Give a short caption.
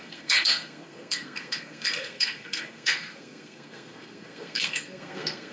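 Irregular metallic clicks, clinks and scrapes as a hex key turns a screw fastening a curved metal shelf to the upright of a metal display stand.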